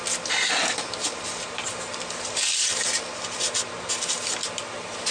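Paper liner rustling as it is peeled off a sheet of puff pastry and the pastry is unfolded: a few short rustles, the loudest about two and a half seconds in, with light taps in between.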